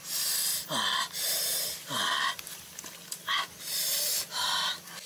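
A man's sharp, hissing breaths and short groans with a falling pitch, about eight in a row, made while eating chilli-hot grilled frog: a reaction to the chilli heat.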